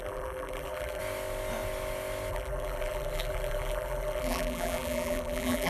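Steady electric motor hum at a fixed pitch, with a man's voice briefly about four seconds in.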